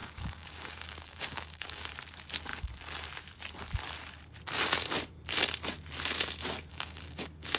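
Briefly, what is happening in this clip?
Crunchy slushy slime packed full of beads being squished and pressed by hand, crunching in repeated irregular bursts, with a brief pause about four-fifths through.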